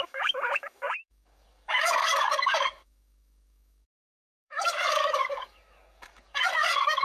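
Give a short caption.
Farm fowl calling: a long run of fast, rattling calls.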